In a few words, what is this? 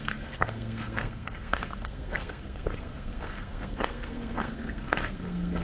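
footsteps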